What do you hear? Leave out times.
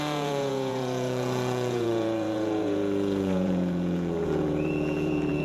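Portable fire pump's small petrol engine idling.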